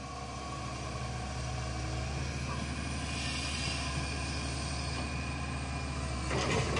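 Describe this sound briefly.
A Fiat-Hitachi crawler excavator's diesel engine and hydraulics are working through a dig-and-load cycle, and the engine note rises under load.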